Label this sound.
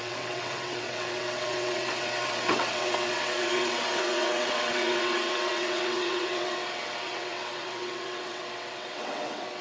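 drone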